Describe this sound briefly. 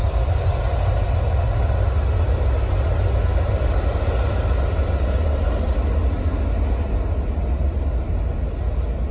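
Jet engines of an Air China twin-engine airliner on its landing roll: a loud roar over a deep rumble that slowly fades as the plane rolls away down the runway.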